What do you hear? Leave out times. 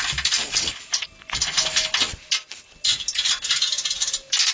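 Metal scraping and clicking as a steel alignment pin and a bolt are worked into the radiator support's bolt holes.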